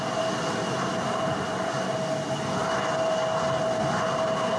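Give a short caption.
Boeing 787-8's Rolls-Royce Trent 1000 turbofans at takeoff thrust as the airliner climbs away: a steady jet roar with steady whining tones running through it.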